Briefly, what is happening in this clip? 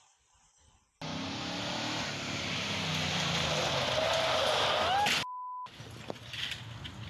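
Water splashing in a small pool.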